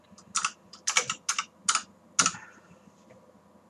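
Typing on a computer keyboard: about seven quick, sharp keystrokes over the first two and a half seconds.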